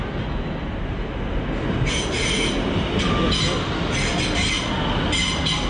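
Northern passenger train pulling into the platform and slowing, a steady low rumble with several short bursts of high-pitched squealing from about two seconds in.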